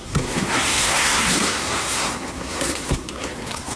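Handling noise from a handheld camera being moved about: a rustling hiss that swells about half a second in and fades, with a few sharp knocks, the loudest about two and a half seconds in.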